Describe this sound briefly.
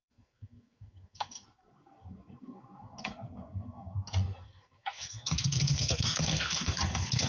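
Typing on a computer keyboard.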